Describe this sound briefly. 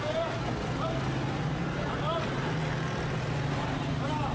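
City street sounds: traffic noise with short car-horn toots and people's voices.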